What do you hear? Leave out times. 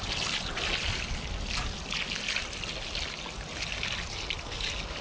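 Water showering from the rose of a metal watering can onto bare soil, a steady hissing patter.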